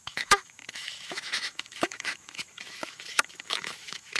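Irregular crackles, rustles and sharp knocks right at a small camera's microphone, typical of the camera being handled and jostled, with the loudest knock about half a second in. No motor is running.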